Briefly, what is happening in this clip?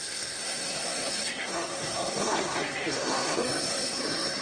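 Small electric motors and metal gears of a Huina 1550 RC excavator whining as it drives on its tracks and works its boom and arm. The high whine cuts in and out as different motions start and stop.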